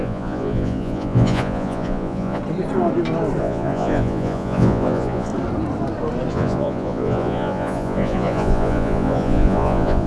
hupperdange, duarefstrooss
On the street during a public city venue day. The vivid sound of many voices and walking people inside several food and sale stands and information points.
Hupperdange, Duarrefstrooss
Auf der Straße während einem Ortsfest. Das lebendige Geräusch von vielen Stimmen und umher laufende Menschen an mehreren Essens- und Verkaufsständen und Informationspunkten. Aufgenommen von Pierre Obertin während eines Stadtfestes im Juni 2011.
Hupperdange, Duarrefstrooss
Dans la rue pendant une fête locale. Le bruit vivant de nombreuses voix et des gens qui courent dans toutes les directions, sur des stands d’alimentation, de vente et d’information. Enregistré par Pierre Obertin en mai 2011 au cours d’une fête en ville en juin 2011.
Project - Klangraum Our - topographic field recordings, sound objects and social ambiences
Luxembourg, 2 August 2011, 18:32